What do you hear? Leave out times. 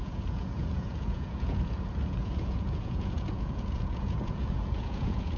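Car driving at highway speed, heard from inside the cabin.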